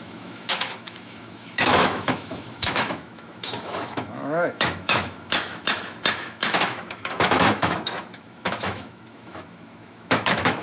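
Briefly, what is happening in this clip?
Air impact wrench on a single-cylinder go-kart engine, run in a few short bursts.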